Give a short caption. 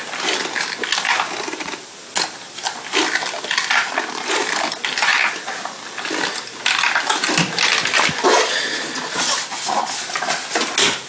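Handling noise from a Traxxas E-Revo RC truck being turned over in the hands: irregular clicks, light knocks and rustling of its plastic chassis and suspension parts.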